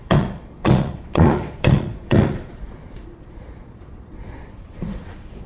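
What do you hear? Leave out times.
Small carving axe hewing an alder spoon blank against a wooden chopping stump.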